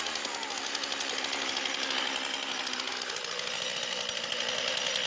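Stihl two-stroke chainsaw idling steadily out of the cut, its pitch settling in the first second, then revved up sharply near the end.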